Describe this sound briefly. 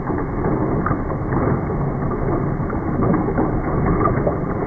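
Slowed-down, deep-pitched sound of a thin stream of liquid pouring into a full glass of frothy drink: a steady low muffled rumble scattered with faint pattering clicks.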